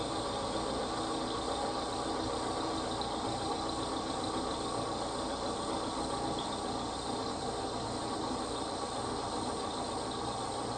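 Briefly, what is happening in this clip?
Milling machine running.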